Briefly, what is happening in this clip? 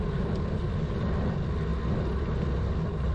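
Steady low rumble of wind on the microphone and tyres rolling during a bicycle ride.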